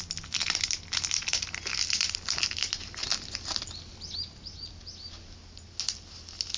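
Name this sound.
foil packet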